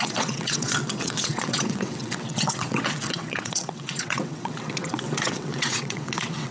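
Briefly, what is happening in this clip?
Close-miked eating of saucy fried chicken: biting and chewing with crunchy, crackly mouth sounds.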